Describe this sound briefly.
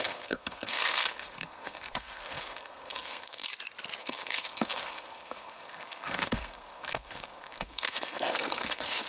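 Dry wood being worked by hand to make fire kindling: irregular sharp cracks and snaps, a dozen or more, with short scraping, crunching stretches between them.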